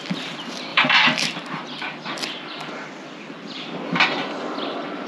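Rubber rubbing and scraping as an inner tube is worked by hand inside a large agricultural tyre, with a loud scuff about a second in and a smaller one about four seconds in.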